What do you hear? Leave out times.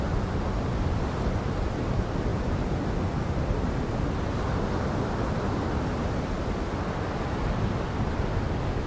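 Gale-force wind rushing over the microphone together with lake waves breaking and washing over a rock breakwater: a steady, heavy rushing noise with a low rumble and no let-up.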